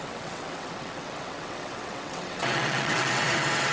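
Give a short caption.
Steady outdoor city traffic noise with a low engine hum on top.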